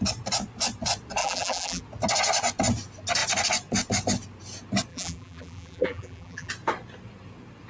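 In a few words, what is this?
marker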